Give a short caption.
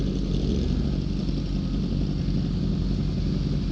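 Sport motorcycle engine running at low speed, heard from the rider's own bike.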